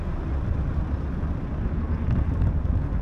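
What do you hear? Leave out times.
City street traffic ambience heard while cycling.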